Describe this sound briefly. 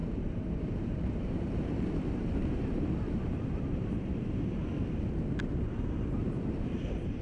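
Wind from a paraglider's flight buffeting an action camera's microphone, a loud steady rumble.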